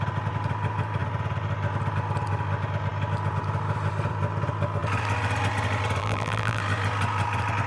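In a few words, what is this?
snowmobile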